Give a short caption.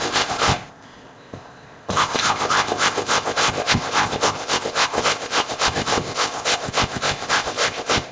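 Zucchini being grated by hand on a stainless-steel box grater.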